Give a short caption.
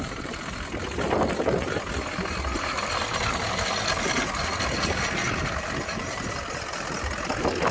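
Ford F-250 pickup's engine idling steadily.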